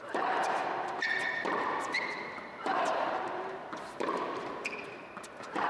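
Tennis ball being struck by racquets and bouncing on an indoor hard court during a baseline rally, a sharp knock roughly every second and a half with smaller knocks in between, each one echoing in a large, mostly empty hall. Short high squeaks, typical of players' shoes on the hard court, come in between the hits.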